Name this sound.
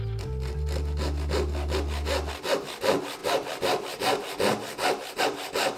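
hand saw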